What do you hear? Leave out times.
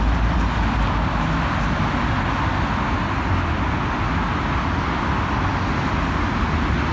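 Road traffic.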